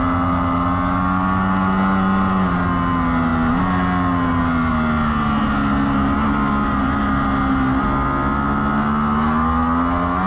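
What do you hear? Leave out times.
Ducati Streetfighter V4's 1103 cc V4 engine heard from onboard at track pace. The engine note glides up and down through acceleration and braking, with a few abrupt pitch steps at gear changes.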